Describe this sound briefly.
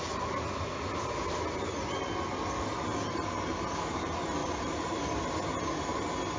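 Pressure-washer steam cleaner in use: the rosebud torch heating the mono-tube boiler burns while the jet of steam and hot water sprays from the wand, a loud, steady rush.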